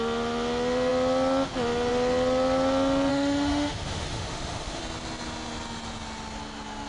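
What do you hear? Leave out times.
Triumph Daytona 675 three-cylinder engine heard onboard at racing speed, with wind rushing over the microphone.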